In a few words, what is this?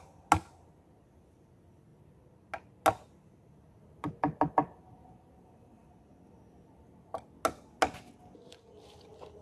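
chopping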